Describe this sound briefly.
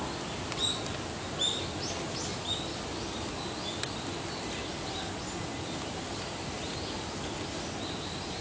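Steady outdoor background noise with small birds chirping.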